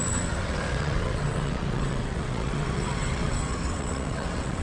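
City street traffic: a large road vehicle's engine running close by as a steady low rumble. A thin high squeal comes and goes through the second half.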